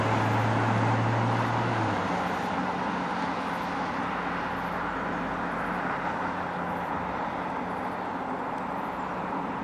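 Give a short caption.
Road traffic going by: cars passing, swelling and fading.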